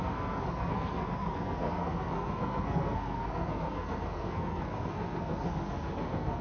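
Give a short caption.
Cabin noise of a Kawasaki-Nippon Sharyo C751B metro train running along the track: a steady low rumble with a steady high whine through it.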